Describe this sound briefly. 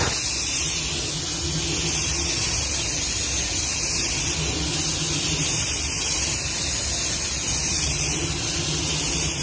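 Automotive spray gun atomising clearcoat with a steady hiss of compressed air, a low hum underneath.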